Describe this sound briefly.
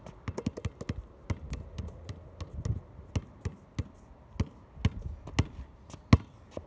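Basketball dribbled on a concrete driveway.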